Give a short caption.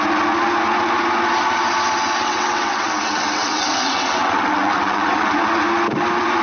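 Circular saw bench running with a steady machine whine.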